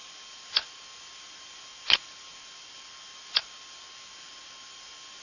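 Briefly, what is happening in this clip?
Computer mouse clicking: seven sharp clicks at uneven intervals, some in quick pairs, over a faint steady hiss.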